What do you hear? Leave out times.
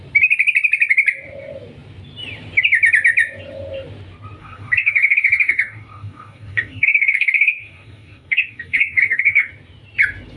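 Trucukan (yellow-vented bulbul) singing.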